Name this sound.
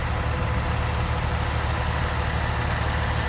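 engine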